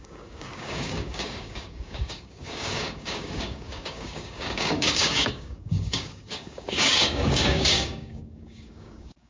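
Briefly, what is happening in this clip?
Irregular clattering and rustling of objects being handled and knocked about.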